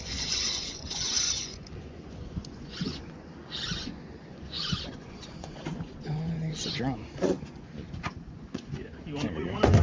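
Spinning reel being cranked against a heavy hooked fish, its gear and drag buzzing in short spurts about a second apart, the longest at the start.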